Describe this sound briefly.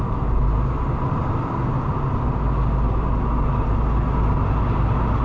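Steady road and engine noise inside a moving car, as picked up by a windshield dashcam.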